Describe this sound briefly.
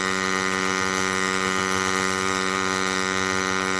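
MIG welding arc burning continuously as a DIY CNC welder lays a bead, heard as a steady, even electrical hum that holds one level throughout.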